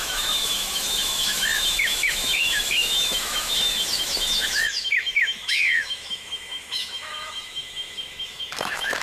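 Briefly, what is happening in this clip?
Birds chirping in short calls over a steady high-pitched drone and a haze of outdoor noise.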